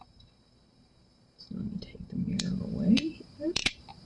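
A few sharp clicks of hands and fingernails handling a small acrylic mirror piece, over a low mumbled voice in the second half.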